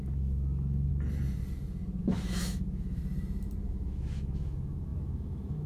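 A person breathing through the nose: a short breath about a second in and a louder, sharper one about two seconds in that starts with a click, over a steady low hum.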